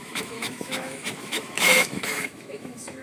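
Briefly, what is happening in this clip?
HP all-in-one inkjet printer running.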